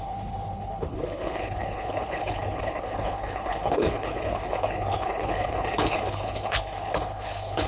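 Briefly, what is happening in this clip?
Mushroom curry simmering in a nonstick frying pan.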